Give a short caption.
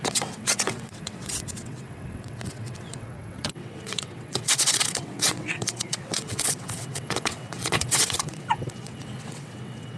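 Small, brittle objects being crushed underfoot by flip-flops on concrete: sharp crunches and cracks that come in irregular bursts with pauses between, alongside the scrape and slap of the sandals on the ground.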